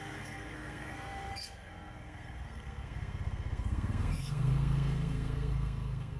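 A motorcycle engine comes close and passes by, its sound swelling to a peak about two-thirds of the way through and then easing off. A sharp click sounds about a third of the way in.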